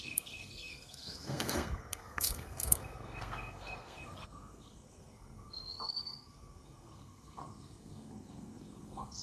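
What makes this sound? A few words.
bird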